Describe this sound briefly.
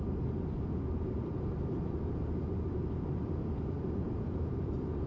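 Steady cabin noise of a CRJ-550 regional jet in flight, heard inside the cabin.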